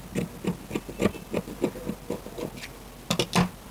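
Dressmaking scissors cutting through fabric: a run of short snips, about three a second, with two louder clicks near the end.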